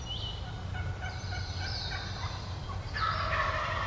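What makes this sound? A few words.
wild turkey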